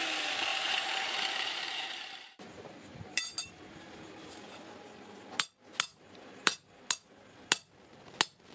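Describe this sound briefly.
An angle grinder runs on the steel hook.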